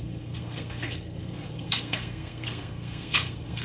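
Boiled crawfish being peeled and eaten: faint, scattered clicks and squishes of shell and mouth noises, a few irregular ones a second, over a low steady hum.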